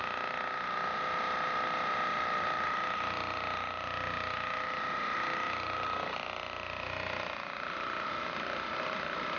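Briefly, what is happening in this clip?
Handheld percussive massage gun running against a person's back: a steady motor whine over rapid hammering pulses, the whine fading in and out at times.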